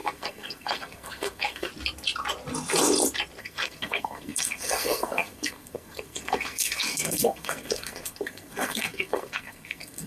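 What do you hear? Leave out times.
Close-miked wet chewing and smacking of tteokbokki rice cakes in sticky red sauce, with many short irregular clicks and taps from chopsticks.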